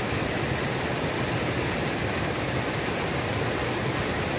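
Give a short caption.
Dam spillway in flood: a torrent of white water rushing over the concrete steps, loud and steady throughout.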